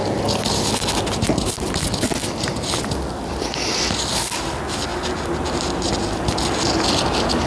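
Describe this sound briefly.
Footsteps on a paved sidewalk, heard as faint, irregular small clicks and scuffs.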